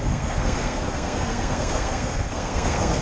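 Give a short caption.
Wind buffeting the microphone over the rushing scrape of a snowboard sliding on snow, swelling louder in stretches, with a few brief knocks.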